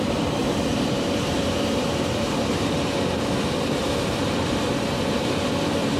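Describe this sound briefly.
Ship's machinery running: a loud, steady drone with a constant hum.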